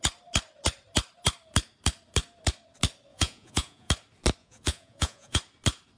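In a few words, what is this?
padlock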